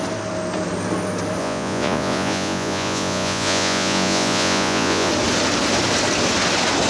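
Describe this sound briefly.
Heavy demolition excavator's diesel engine running steadily.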